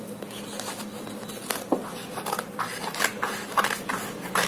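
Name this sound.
scissors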